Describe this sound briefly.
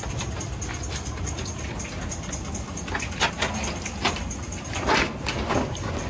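Steady low rumble of city traffic, with scattered short clicks and knocks.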